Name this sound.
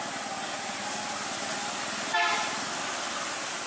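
vehicle horn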